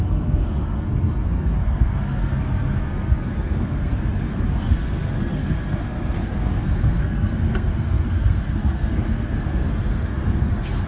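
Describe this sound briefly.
Diesel switching locomotive shoving a long cut of tank cars and hoppers, with the steady rumble of the engine and the cars rolling over the rails.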